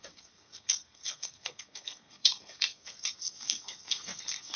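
A person chewing a mouthful of bhatura and chole with lips smacking: faint, irregular wet mouth clicks, several a second.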